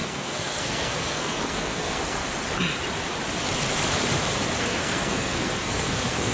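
Ocean surf washing over a rocky shore: a steady rush of water.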